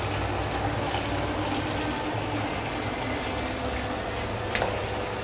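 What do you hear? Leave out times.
Onion, garlic and green chilli frying with tomato sauce and chutneys in a steel kadhai: a steady, soft sizzle, with a couple of faint clicks.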